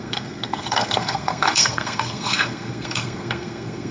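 Light clicks and small rattles of an Axial SCX24 micro RC crawler's plastic body and chassis parts as it is handled and turned over in the hands, most of them between one and three seconds in.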